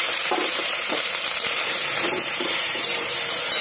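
Cut okra sizzling steadily as it fries in hot oil in a metal kadhai.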